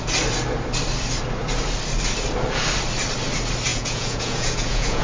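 Aerosol can of S100 corrosion-protection spray hissing in several short bursts as it is sprayed over a motorcycle's metal parts.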